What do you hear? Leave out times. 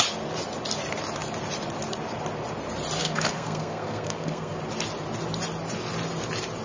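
Fresh ear of corn being husked by hand: the green husk leaves rustle and crackle as they are pulled back and torn away, with a few sharp snaps.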